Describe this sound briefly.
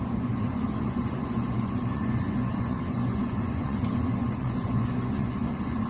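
Steady low rumble of a ship's machinery and ventilation heard inside the wheelhouse while underway, with a faint steady higher hum above it.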